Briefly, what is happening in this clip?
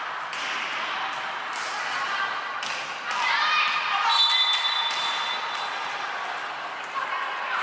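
Women's volleyball rally in a gymnasium: players and spectators shouting and calling in high voices through the play, with short sharp hits of the ball on hands and floor.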